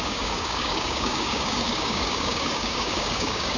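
Steady running and splashing water in a shallow pond basin, an even rushing without breaks.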